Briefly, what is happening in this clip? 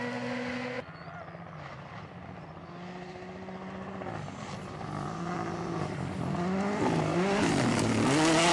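Rally cars at full attack on gravel stages, one after another in separate clips: engines revving hard and dropping in pitch at each gear change and lift-off.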